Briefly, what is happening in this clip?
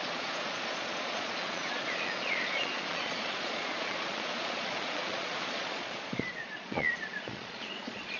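River water rushing steadily, with short bird chirps now and then.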